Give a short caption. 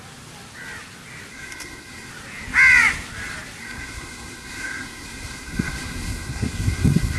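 A bird calls outdoors.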